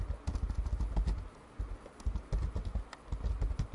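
Computer keyboard being typed on: irregular key clicks with heavy low thuds, loud and close to the microphone.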